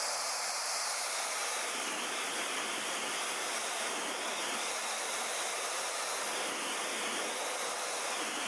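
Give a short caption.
Steady rushing noise of a CT-114 Tutor jet's turbojet engine and airflow, heard from inside the cockpit in flight.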